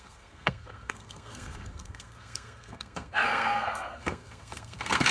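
Small handling clicks at a car wheel's tyre valve, then a short hiss of air lasting under a second, about three seconds in.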